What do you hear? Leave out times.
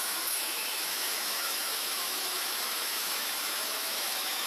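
Heavy rain on a factory roof, a steady loud hiss, with rainwater streaming down through the leaking roof onto the floor.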